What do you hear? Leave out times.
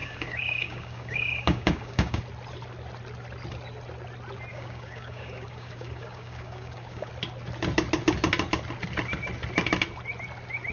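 A brush scrubs a greasy metal mesh range hood filter in a sink of hot soapy water, in scattered scratchy strokes, while a bird chirps in short runs several times.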